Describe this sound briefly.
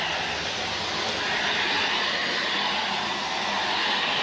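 Taski Vento 8 commercial vacuum cleaner running steadily as its floor tool is pushed over a hard floor, with a few brief knocks.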